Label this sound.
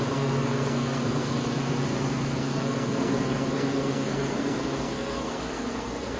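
machine hum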